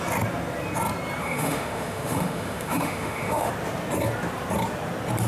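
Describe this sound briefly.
Large tailor's shears cutting through khaki bee-suit fabric.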